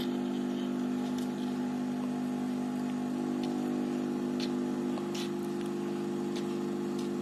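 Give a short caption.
Hot air gun running with a steady fan hum, blowing heat onto an earphone housing to soften the glue holding it shut. A few faint clicks along the way.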